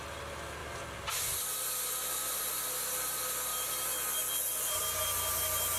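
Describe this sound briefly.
Wood-Mizer portable bandsaw mill running on its engine.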